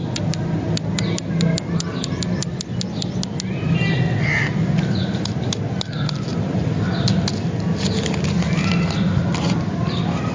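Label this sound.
candy wrapper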